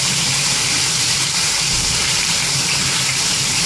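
Beef schnitzels sizzling steadily in hot oil in a grill pan over high heat, with a low steady hum underneath.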